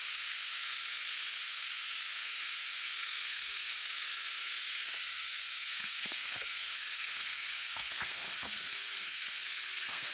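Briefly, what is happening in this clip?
Small waterfall falling close by, a loud, steady hiss of water spattering onto rock and into a shallow pool.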